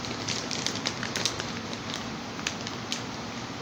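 Clear plastic bag crinkling in the hands as a figure inside it is turned and held up: scattered sharp crackles, busiest in the first half and sparser after about two seconds, over a steady faint background hiss.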